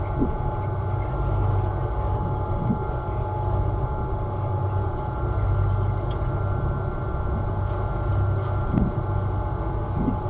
Brooklyn, NY, USA - NYC Ferry, Rockaway Beach to Manhattan
Drone sound of NYC Ferry's engine.
Zoom h6 + contact mic
NYC, New York, USA, 12 July